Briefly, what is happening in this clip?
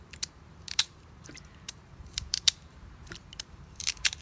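Cleaver chopping chunks off a raw sweet potato held in the hand.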